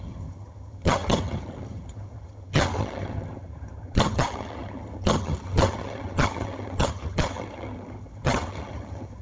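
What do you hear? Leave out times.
A Mad Ox Rampage in the Sky 200-gram firework cake firing its shots.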